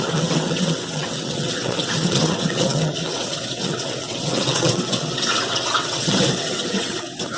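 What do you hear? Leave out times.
Kitchen faucet running, the water splashing onto nonstick pans and a glass lid as they are rinsed by hand.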